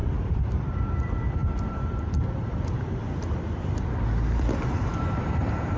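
City street traffic: a steady low rumble of passing vehicles, with a faint thin high whine that comes and goes twice. Faint light ticks recur about twice a second.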